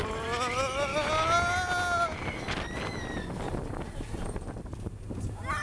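A rider's long whoop that wavers and rises in pitch, over the steady rumble of a mine-train roller coaster running on its track, with wind buffeting the microphone. A fainter, high-pitched call follows about two and a half seconds in.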